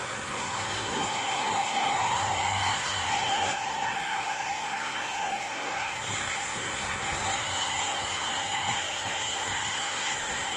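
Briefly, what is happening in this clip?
Angle grinder running with its disc grinding across the perforated metal lid of an antique bed warmer, throwing sparks: a loud, steady grinding with a high whine.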